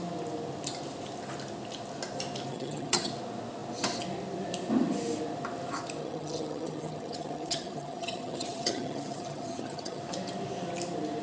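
Two boys eating ramen noodles: wet slurping and chewing, with forks and spoons clicking against the bowls at irregular moments.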